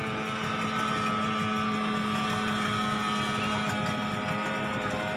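Outboard engine of a racing speedboat running with a steady drone.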